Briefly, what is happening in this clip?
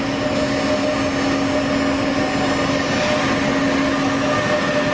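Electric freight locomotive running past.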